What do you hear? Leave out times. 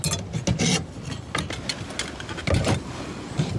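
Thin metal camp-cooking gear handled on a table: a wire cookware mesh, a burner pad and folding metal windscreen panels set around a small gas stove. Light clinks, rattles and rustles come at irregular intervals.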